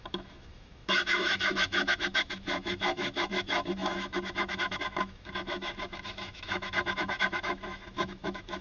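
Sandpaper rubbed by hand over cured fibreglass in quick back-and-forth strokes, a light sand of the glassed-in fuel-tank supports before flow coating. The rubbing starts about a second in, breaks off briefly midway, and stops near the end.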